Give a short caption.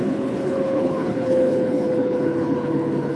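Mercedes-Benz O405 bus's OM447H six-cylinder diesel pulling away through its ZF 4HP500 automatic gearbox.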